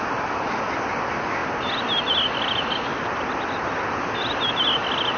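Steady outdoor rushing noise, with a small bird singing a short twittering phrase twice over it; the sound cuts off suddenly near the end.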